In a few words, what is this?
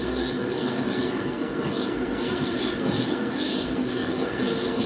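chirping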